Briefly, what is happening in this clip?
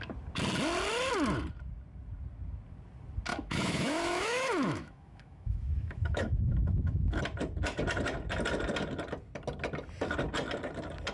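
Impact wrench running in short bursts on the 18 mm and 15 mm motor-mount bolts, its motor whine rising and falling with each trigger pull.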